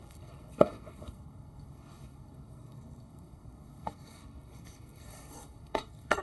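A knife cutting a tomahawk ribeye away from its bone on a cutting board: quiet scraping and slicing, with one sharp knock about half a second in and a few lighter knocks near the end.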